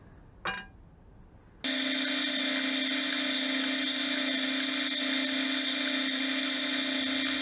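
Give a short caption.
Bench belt sander running steadily while oak domino blanks are worked at it: a loud, even motor hum with a hissing belt.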